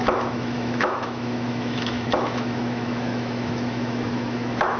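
Kitchen knife chopping jalapeño peppers on a wooden cutting board: a few sharp knocks of the blade on the board, about a second apart, then a longer pause before one more near the end.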